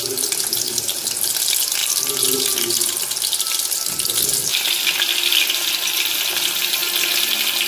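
Coated chicken pieces deep-frying in hot refined oil in an aluminium kadai, a steady dense sizzle that turns brighter and hissier about four and a half seconds in.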